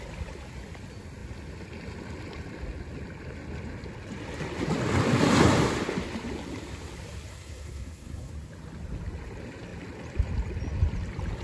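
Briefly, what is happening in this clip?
Small sea waves breaking on a beach and washing up the shore.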